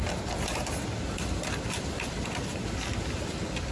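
Light, irregular clicks of a hand-turned 10 mm nut driver working the nuts off a Predator 212 engine's plastic air filter housing, over a steady low background hum.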